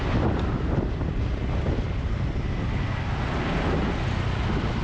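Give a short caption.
Steady wind rumble on the microphone mixed with road traffic, heard from a moving bike.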